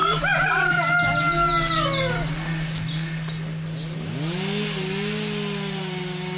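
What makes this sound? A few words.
rooster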